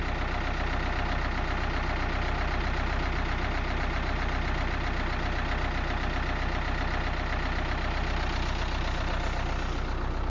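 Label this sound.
truck engine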